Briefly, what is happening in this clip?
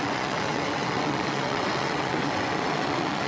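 Steady mechanical drone of ground support equipment running beside a parked aircraft, with a few constant hum tones and no change in level. Voices murmur underneath.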